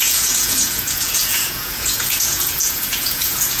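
Whole stuffed bitter gourds (karela) frying in shallow oil in a steel kadai: a faint, steady sizzle with a few small crackles.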